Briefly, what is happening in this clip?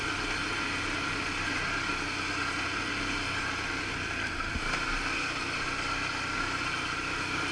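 A 2013 Can-Am 1000 XT ATV's V-twin engine runs steadily as the quad is ridden along a trail, with a few brief knocks along the way.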